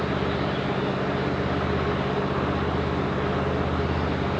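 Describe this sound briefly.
Steady low mechanical hum with an even wash of noise above it.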